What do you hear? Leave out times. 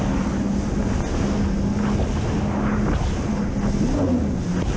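Jet ski engine running at a steady pitch that dips briefly a few times, with wind buffeting the microphone and water splashing.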